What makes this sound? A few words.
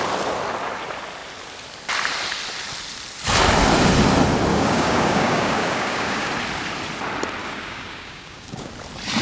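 waves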